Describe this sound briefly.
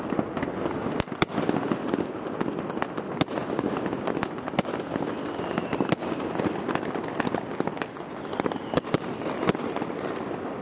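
Consumer fireworks going off all over a city at once: a continuous din of crackling and booming, with frequent sharp firecracker bangs.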